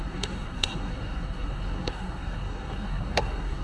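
Steady low rumble of road traffic, with a few sharp clinks of a metal spoon and chopsticks against a ceramic plate as noodles are tossed, the loudest near the end.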